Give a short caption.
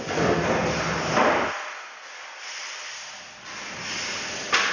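Broom sweeping the floor of an empty steel shipping container: repeated swishing strokes.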